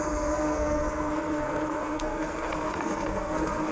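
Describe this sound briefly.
A RadRover fat-tire e-bike cruising on a paved trail gives a steady droning hum from its tires and hub motor.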